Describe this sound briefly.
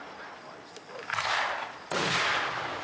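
Aerial firework shells bursting overhead.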